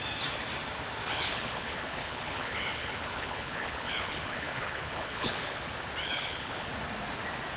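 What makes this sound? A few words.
forest ambience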